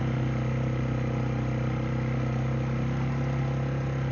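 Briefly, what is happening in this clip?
ATV engine running at a steady, even speed while the quad is ridden along a gravel road.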